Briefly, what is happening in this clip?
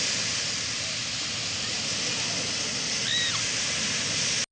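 Lake Michigan surf.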